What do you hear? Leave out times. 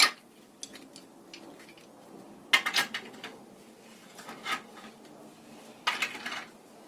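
Steel pipe wrench clinking and clattering against a black iron fitting as the fitting is turned onto freshly threaded pipe.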